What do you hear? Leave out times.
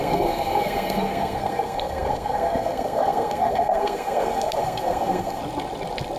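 Muffled underwater sound as heard on a dive.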